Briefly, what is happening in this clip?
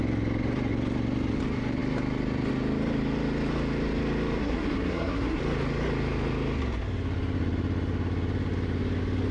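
Honda Africa Twin's parallel-twin engine pulling the bike up a steep dirt climb under steady throttle.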